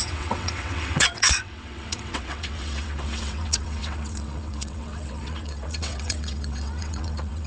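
Two sharp clinks about a second in as a small plate with a metal fork on it is set down on the table, followed by scattered faint clicks of cutlery and glass, over a steady low hum.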